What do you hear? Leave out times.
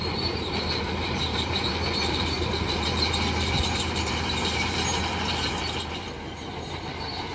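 Crawler bulldozer running, its diesel engine a steady low drone while its steel tracks squeal high-pitched and clank as it moves and pushes fill.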